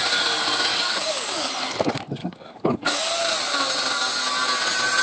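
Angle grinder with a cutting disc cutting through the steel tube of a tractor PTO shaft to shorten it, a steady hissing whine. The sound breaks off for about a second partway through, then the cut resumes.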